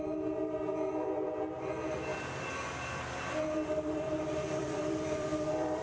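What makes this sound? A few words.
train horn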